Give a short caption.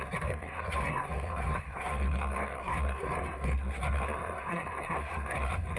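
Water rushing and slapping against the hull of an Optimist sailing dinghy under way, with wind buffeting the boat-mounted microphone as a steady low rumble and short knocks and slaps throughout.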